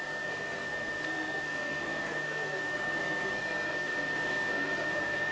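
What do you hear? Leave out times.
Steady hiss with a thin, constant high whine, the background noise of an old camcorder recording.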